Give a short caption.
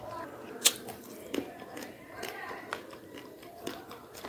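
Raw basmati rice grains being chewed with small crunching clicks, mixed with the crinkle of the plastic rice packet being handled.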